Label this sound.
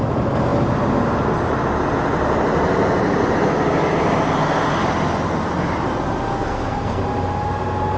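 truck engine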